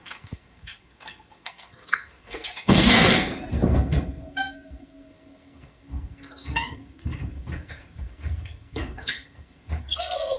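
Capuchin monkeys giving short, high-pitched squeaky chirps several times, each sliding down in pitch, with a loud thump and rustle about three seconds in.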